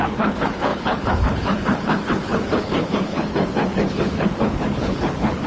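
Steam tank locomotive working a passenger train, its exhaust chuffing at about three beats a second over a steady hiss. The beats grow fainter in the second half.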